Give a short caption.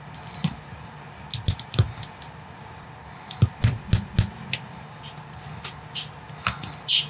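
Small plastic building bricks clicking and snapping together as pieces are pressed on by hand: scattered sharp clicks.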